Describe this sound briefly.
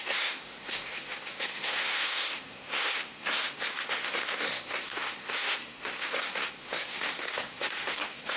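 Stiff paper rustling and crinkling under hands and a paintbrush, in a dense series of short, irregular scrapes.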